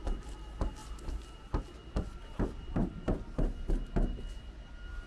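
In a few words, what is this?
taps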